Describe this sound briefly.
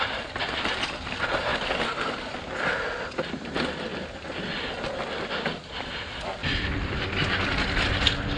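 Mongoose Ardor X1 mountain bike riding a dirt singletrack: the frame and drivetrain rattle with frequent clicks and knocks over bumps, and the tyres crunch on dirt and stone.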